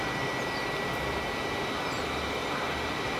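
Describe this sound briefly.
Steady outdoor background noise: a constant low rumble and hiss with a thin, unchanging high whine, and faint high chirps here and there.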